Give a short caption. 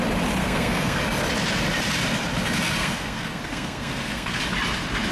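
Loaded refrigerated boxcars of a freight train rolling past at close range: steel wheels clacking over the rail joints with a steady rumble.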